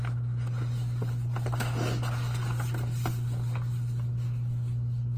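Sheets of printed paper rustling and shuffling as they are leafed through and handled, with a few small ticks, over a steady low hum.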